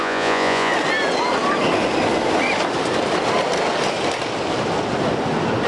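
Wooden roller coaster train, the Grand National racing coaster, running along its track: a steady loud rattle of wheels on the wooden track, with riders' voices calling out over it.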